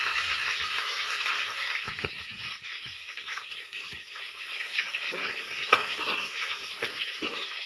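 Chillies sizzling as they fry in hot oil with garlic in a kadai, with a steel spoon stirring and scraping against the pan and clinking a few times.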